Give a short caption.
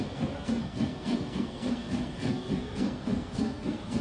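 Narrow-gauge steam tank locomotive pulling away under steam.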